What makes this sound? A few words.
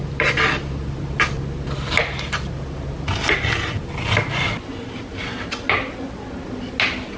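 knife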